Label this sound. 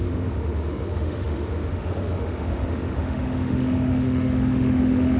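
engine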